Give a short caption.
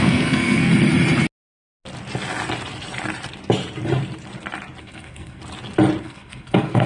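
Pasta and potato soup simmering in a pan while a wooden spoon stirs it.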